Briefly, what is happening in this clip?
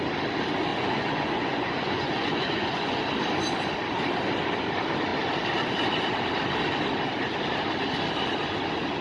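Freight cars of a mixed freight train, hoppers and tank cars, rolling steadily past with a continuous rumble of wheels on rail.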